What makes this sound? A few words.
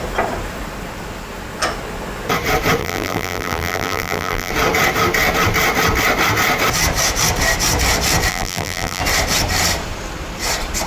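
spray paint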